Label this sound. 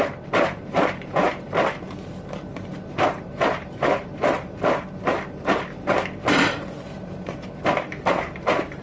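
food tossing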